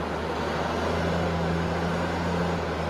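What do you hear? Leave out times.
Heavy vehicle engine running under a steady wash of machine noise.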